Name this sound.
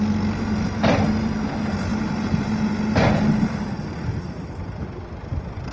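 backhoe loader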